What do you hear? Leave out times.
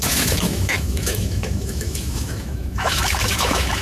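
A carp hooked on a long fishing pole thrashing at the water's surface, splashing in short bursts.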